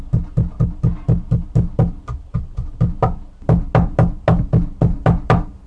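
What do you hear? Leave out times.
A smooth hand-held stone pounding garlic cloves on a wooden cutting board.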